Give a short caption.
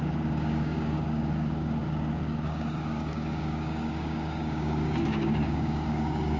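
Kubota U-55 mini excavator's diesel engine running steadily while its hydraulics work the boom, arm and bucket.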